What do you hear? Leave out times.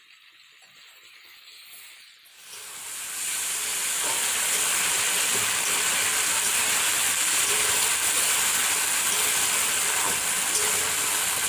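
Chicken and potato pieces frying in hot oil and masala in a kadai.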